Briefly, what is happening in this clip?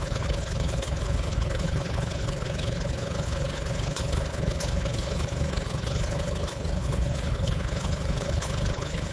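Farmall A tractor's four-cylinder gasoline engine starting.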